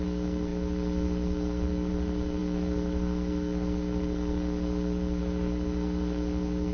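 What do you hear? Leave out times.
Steady electrical hum: a low buzz made of several unchanging tones over a faint hiss, with no other sound.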